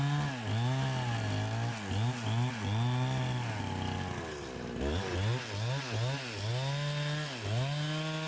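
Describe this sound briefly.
Chainsaw cutting wood, its engine pitch dipping again and again as the chain bites and rising back between cuts.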